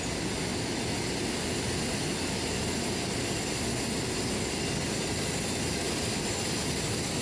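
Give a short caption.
JR Freight EF510 electric locomotive moving slowly past at close range, giving off a loud, steady mechanical whirring hum.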